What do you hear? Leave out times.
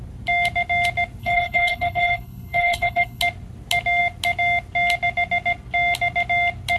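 Morse code sidetone from a Quansheng UV-K5 handheld radio's speaker as it transmits CW keyed from an external paddle: one steady mid-pitched beep switched into short and long elements (dits and dahs), in letter groups with short pauses, sending a CQ call.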